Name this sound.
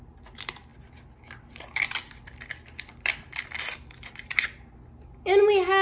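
wrapper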